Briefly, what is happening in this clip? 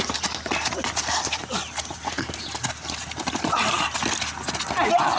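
Scuffle of several men fighting at close quarters: quick, irregular slaps and thuds of blows and grabs landing, with bare and shod feet shuffling on wet concrete.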